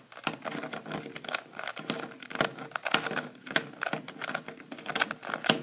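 A 3x3 Rubik's Cube being turned quickly by hand, alternating top-layer and middle-slice turns: a continuous run of irregular plastic clicks and clacks.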